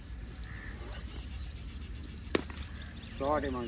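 A cricket bat striking the ball: one sharp crack about two and a half seconds in, over a steady low wind rumble on the microphone.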